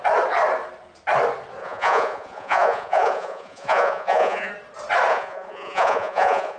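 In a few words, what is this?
dog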